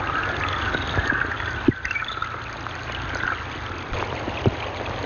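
Running water of a stream flowing steadily, with a brief dip in level about one and a half seconds in.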